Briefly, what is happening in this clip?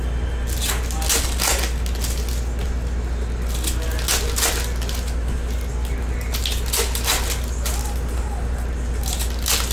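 Foil trading-card packs being torn open and crinkled by hand.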